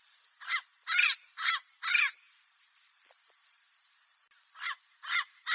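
Turquoise-fronted Amazon parrot squawking: four loud calls in quick succession about a second in, then, after a pause, three more near the end.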